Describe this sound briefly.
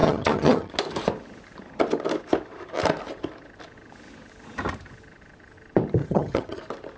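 Stiff clear plastic and cardboard box packaging being handled and opened by hand: dense crackling and scraping of the plastic with scattered taps and knocks, as a sealing strip is pulled off and the box is worked open.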